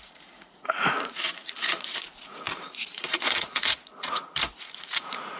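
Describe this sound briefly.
Dry twigs and forest-floor litter crackling and snapping in quick, irregular clicks as a long pole with dead branch stubs is handled and moved.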